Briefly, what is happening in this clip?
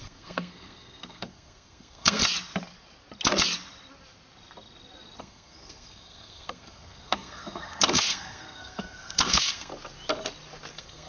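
Pneumatic brad nailer firing nails into bamboo laths.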